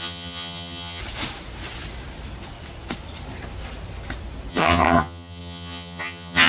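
Two bundles of bamboo poles dropped onto bare earth, each landing with a short clatter, about two seconds apart, over steady insect chirping.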